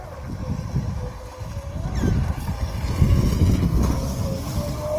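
RC speedboat's motor running at speed across the water, a thin wavering whine that rises briefly about two seconds in, with wind buffeting the microphone and loudest around the middle.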